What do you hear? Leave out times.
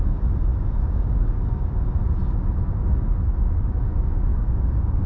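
Steady low road and tyre rumble of a car driving at highway speed, heard from inside the cabin, with a faint steady high whine underneath.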